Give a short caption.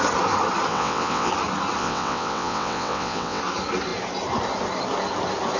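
Bachmann G-scale Percy model locomotive running under power, its electric motor whirring steadily as it hauls a rake of wagons around the track. The wheels click over the rails.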